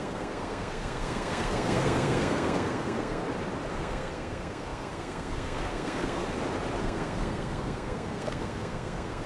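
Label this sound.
ocean waves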